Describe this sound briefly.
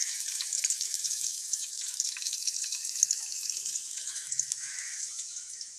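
Sliced onions sizzling in hot oil in a metal pot, the first stage of frying them brown.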